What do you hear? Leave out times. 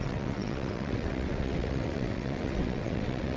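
Steady rumbling noise of surf and wind on the beach.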